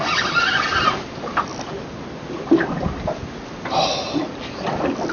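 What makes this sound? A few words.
fishing reel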